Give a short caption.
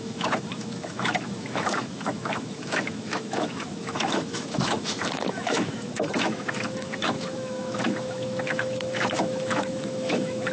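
Small waves lapping and slapping against the hull of a sailing canoe moving across a lake, in many irregular splashes and knocks over a steady watery hiss.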